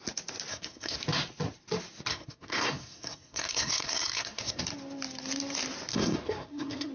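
Foil trading-card pack wrapper being torn open and crumpled by hand, a dense run of sharp crackles and crinkles.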